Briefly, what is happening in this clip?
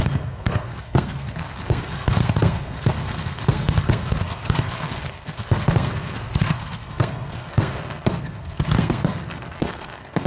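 A fireworks display.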